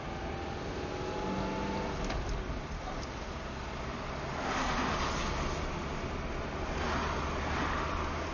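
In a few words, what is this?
car interior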